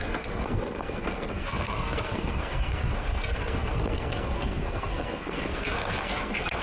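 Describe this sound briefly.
Mountain bike rolling fast down a loose, rocky trail: wind rumbling on the microphone together with tyre noise on gravel and stones, and frequent clatters and knocks as the bike hits rocks.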